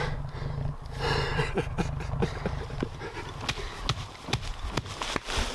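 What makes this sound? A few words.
breathing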